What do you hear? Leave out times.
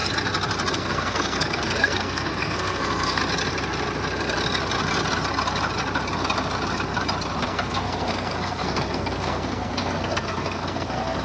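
An engine running steadily at an even speed, with a constant low hum under a rattly mid-range noise.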